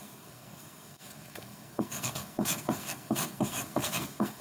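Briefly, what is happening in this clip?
Wooden pencil writing on a sheet of paper.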